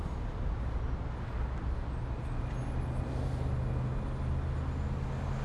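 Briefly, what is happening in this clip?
Road traffic passing close by on a multi-lane road, a steady rush of cars and trucks going past.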